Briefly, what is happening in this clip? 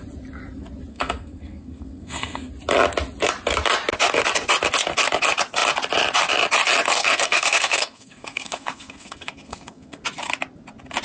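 Hacksaw blade sawing through a plastic Keurig K-Cup coffee pod filled with ground coffee.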